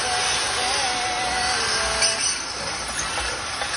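Electric drill running steadily as it bores into a concrete wall to fix a bracket, stopping with a click about two seconds in.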